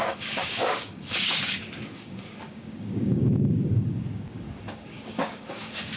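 Small knocks and a scrape as foam pieces and tools are handled on a cutting mat. About two and a half seconds in, a loud low rumble swells and fades over a second or so, followed by one more click.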